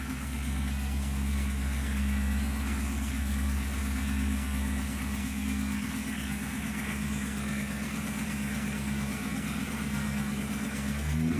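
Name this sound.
car engine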